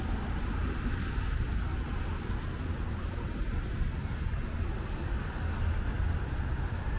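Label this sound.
road traffic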